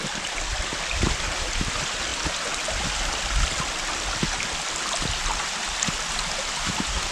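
Steady rushing of water from the stream at the Cascada Boiului, a small two-step waterfall, with a few scattered low thuds.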